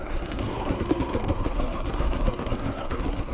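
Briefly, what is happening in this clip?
2021 Husqvarna TE250i two-stroke dirt bike engine running on the trail, over a heavy low rumble.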